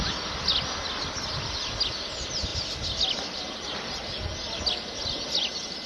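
Many small birds chirping, with short high calls that drop in pitch, several a second, over a low background rumble.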